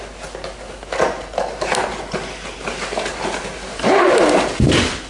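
Cardboard boxes being handled: light rustles and taps, then a louder scrape of cardboard sliding against cardboard about three and a half seconds in, ending in a low thump.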